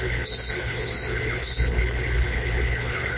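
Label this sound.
straight razor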